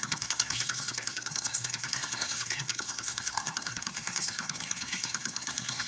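Wilesco D2 miniature steam engine running: its small oscillating cylinder and brass flywheel give a faint, rapid, even ticking.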